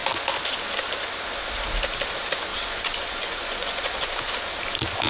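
Computer keyboard typing: faint, irregular key clicks over a low steady hiss.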